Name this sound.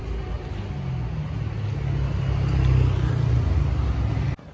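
motor vehicle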